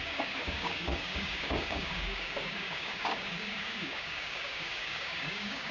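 Kitchen knife knocking on a plastic cutting board while dicing red bell pepper: a few irregular knocks, the loudest about one and a half seconds in, over a steady hiss.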